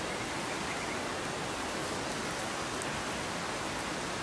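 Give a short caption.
Steady rain falling, with a few sharp single drop hits standing out.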